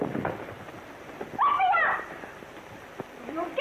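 Two people scuffling and grappling: a couple of knocks near the start, then short, high-pitched wordless cries and squeals about one and a half seconds in and again near the end, on a worn, noisy early sound-film track.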